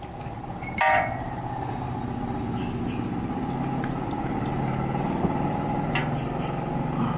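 One sharp glass clink with a short ring about half a second in, as glassware is knocked or set down during mixing. A steady low hum follows behind it.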